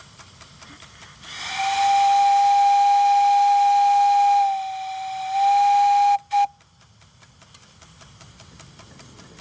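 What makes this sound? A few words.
steam whistle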